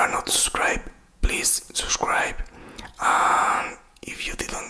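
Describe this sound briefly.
A man whispering close to the microphone, in short phrases with brief pauses.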